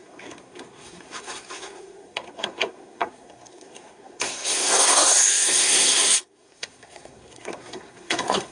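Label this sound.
cordless drill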